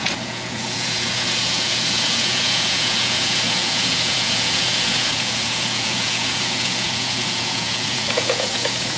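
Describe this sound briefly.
Sliced onion and minced garlic sizzling as they stir-fry in a frying pan.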